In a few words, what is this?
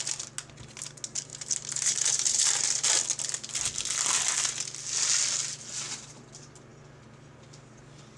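card pack wrapper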